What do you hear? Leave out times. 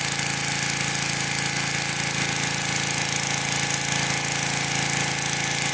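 Small gas engine of a wheeled pressure washer running steadily under load, with the hiss of the high-pressure water jet on concrete.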